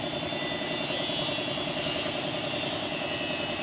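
Steady drone of an engine or motor running, with a faint high whine over it.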